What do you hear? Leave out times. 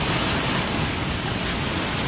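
Thunderstorm: heavy rain pouring steadily.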